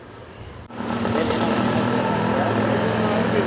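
Street traffic ambience: a steady engine hum with indistinct voices in the background. It starts suddenly about half a second in, after a quiet start.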